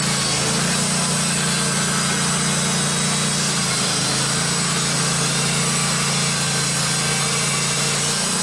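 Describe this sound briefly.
Wood-Mizer LT15 Go band sawmill running, its band blade cutting through a hemlock log.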